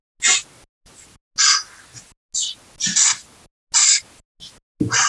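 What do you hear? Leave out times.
Black marker pen drawing on paper.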